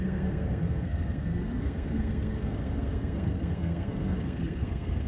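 Steady outdoor city ambience: a constant low rumble like distant traffic, with faint voices of people nearby.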